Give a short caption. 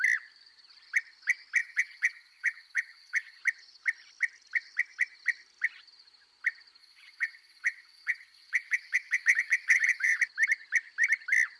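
European bee-eaters calling.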